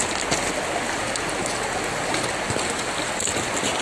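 Steady rush of a gravel-bed river flowing fast, with a few faint clicks, the sharpest about three and a half seconds in.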